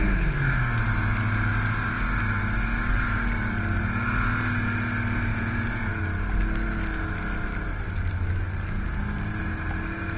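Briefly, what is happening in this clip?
Ski-Doo 1200 4-TEC four-stroke snowmobile engine running under throttle in deep powder, its pitch rising and falling.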